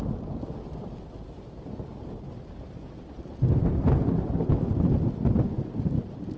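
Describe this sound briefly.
Thunder rumbling repeatedly in a heavy thunderstorm, with rain falling throughout.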